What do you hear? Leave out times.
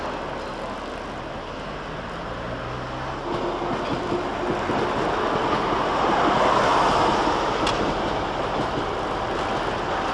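Road traffic.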